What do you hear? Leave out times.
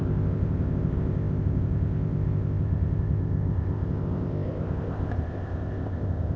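Light single-engine floatplane's piston engine and propeller running with a steady, even drone, heard from inside the cabin on the approach to a water landing.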